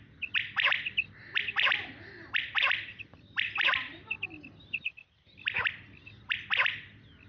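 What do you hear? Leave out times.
Male common quail singing its sharp three-note call.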